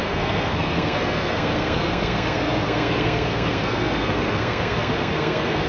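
Steady traffic noise with a constant low rumble.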